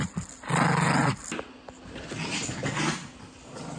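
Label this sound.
dog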